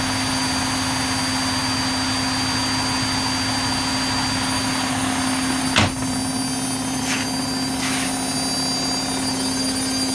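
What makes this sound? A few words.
washing machine motor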